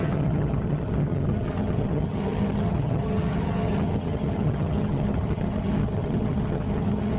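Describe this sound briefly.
DJI Phantom Vision 2+ quadcopter's four electric motors and propellers humming steadily, heard close up from the drone's own camera, with wind buffeting the microphone.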